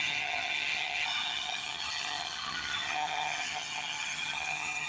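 Massey Ferguson 375 tractor's Perkins diesel engine running steadily under load as it hauls a heavily loaded sugarcane trailer, with a steady high whine over the engine in the second half.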